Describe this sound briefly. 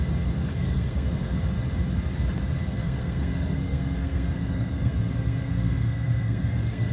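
Inside the cabin of an Embraer E190 on its takeoff run: its two turbofan engines are at takeoff thrust with steady high fan tones, over a heavy rumble from the wheels on the runway.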